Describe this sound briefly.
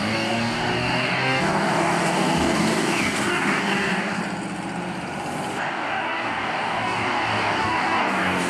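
Several performance cars accelerating away one after another, their engines revving and rising and falling in pitch as they pass.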